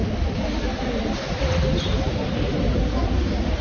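Background murmur of distant voices over a steady low rumble.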